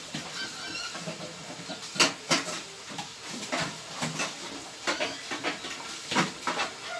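Screwdriver work on a Sharp microwave oven's sheet-metal cabinet: several sharp knocks and clatters of the tool and hands against the metal case, loudest about two seconds in and again near the end.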